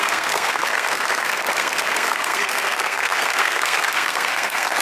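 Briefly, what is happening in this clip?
A church congregation applauding: many people clapping in a dense, steady patter, greeting a newly declared married couple.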